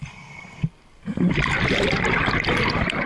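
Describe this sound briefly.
Underwater scuba breathing through a demand regulator.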